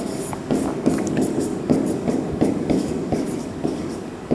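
Writing on a board: a run of short scratchy pen strokes, roughly two to three a second, with a slightly louder stroke near the end.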